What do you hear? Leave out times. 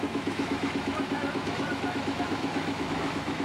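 Small fishing boat's engine idling steadily with a rapid, even chugging beat.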